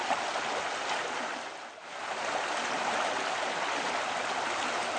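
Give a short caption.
Birds chirping and singing.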